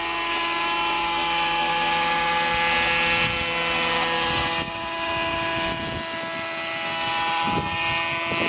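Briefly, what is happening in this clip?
Radio-controlled Radikal G30 helicopter with a Zenoah G230 two-stroke petrol engine in flight: a steady engine buzz and rotor hum.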